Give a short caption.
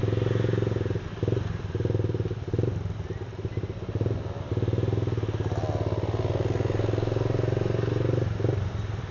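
Small automatic scooter's engine running steadily as it rides slowly through traffic, a constant drone broken by many short irregular thumps.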